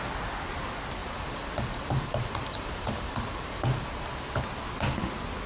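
Computer keyboard being typed on: a faint, irregular run of about a dozen key clicks as a password is entered, with a louder click about five seconds in.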